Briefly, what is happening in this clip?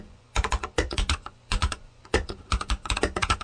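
Typing on a stock MagicRefiner M31, a clear 65% mechanical keyboard with linear Philikey Ice White switches and clear keycaps.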